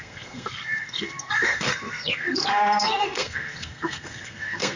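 A short bleating call from a farm animal about three seconds in, among a few faint clicks and knocks.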